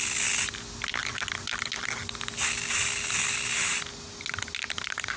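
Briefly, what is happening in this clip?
Aerosol spray paint can hissing in repeated bursts as it coats the tumbler.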